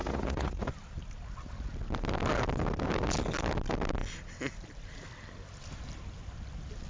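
Wind blowing straight across the microphone in strong gusts: a loud, rumbling noise that surges twice, then eases for the last few seconds.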